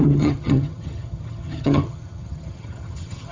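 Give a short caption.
Laminated particleboard bookcase shelves being slid into the cabinet and set down on their shelf supports: clusters of wooden knocks and scraping.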